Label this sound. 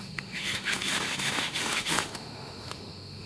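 ferro rod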